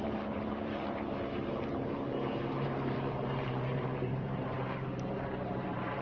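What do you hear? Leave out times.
AgustaWestland AW119 Koala helicopter flying low overhead just after take-off.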